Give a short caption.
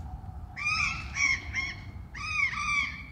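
A crow-type bird calling repeatedly: about a dozen short calls that rise and fall in pitch, mostly in twos and threes, over a steady low background rumble.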